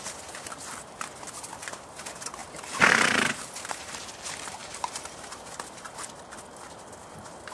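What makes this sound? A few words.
horse hooves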